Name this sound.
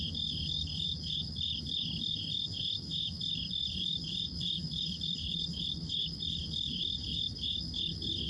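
cricket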